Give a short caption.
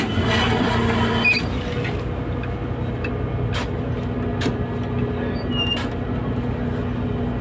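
Fishing vessel's diesel machinery droning steadily.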